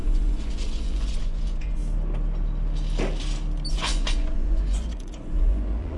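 Knuckle-boom crane truck running, its engine and hydraulics working the crane to pull a heavy load of scrap. A few sharp metal knocks come about two and a half and three and a half seconds in, and a rising whine comes near the end.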